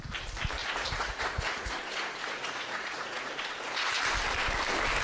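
Audience applauding, the clapping growing louder about four seconds in.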